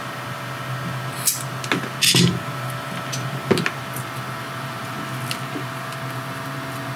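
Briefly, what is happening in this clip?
A few light clicks and rustles of hands handling small drone parts and double-sided tape.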